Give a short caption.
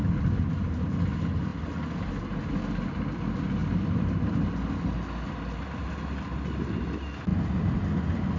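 Kubota DC70 combine harvester's diesel engine running steadily under load while it cuts and threshes rice, a continuous low drone with the clatter of the machine's working parts.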